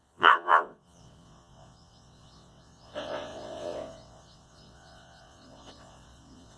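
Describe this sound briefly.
A dog barking in short sharp bursts: a single bark.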